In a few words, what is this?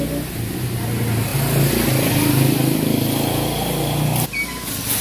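vehicle engine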